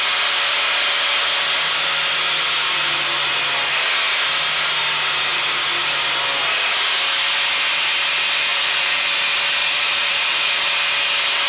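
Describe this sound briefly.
Angle grinder grinding the edge of a steel lawn mower blade to sharpen it: a loud, continuous grinding with the motor's whine dipping slightly in pitch now and then.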